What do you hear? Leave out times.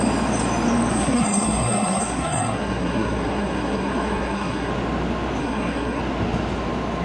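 Tokaido Shinkansen train running on the station tracks: a steady, loud rush of train noise.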